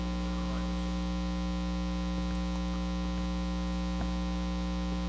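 Steady electrical mains hum, a low buzz of many stacked steady tones, with a faint click about two-thirds of the way through.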